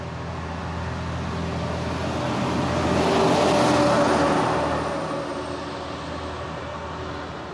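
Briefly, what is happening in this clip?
A vehicle passing.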